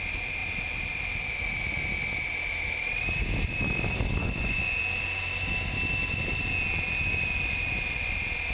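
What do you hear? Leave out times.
RC helicopter in flight, heard from a camera mounted on its frame: a steady high motor and rotor whine that shifts slightly in pitch as the helicopter hovers and manoeuvres.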